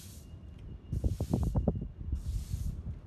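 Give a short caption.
Plastic-bristled broom sweeping sand and grit across a concrete floor.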